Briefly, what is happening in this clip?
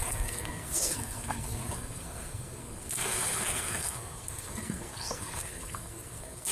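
Water poured from a pail into a well in a heap of dry cement and sand mix, splashing onto the wet mix.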